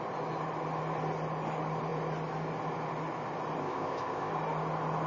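Jakarta MRT electric metro train running, heard from inside the passenger car: a loud, steady rumble and rush of running noise with a constant low hum underneath.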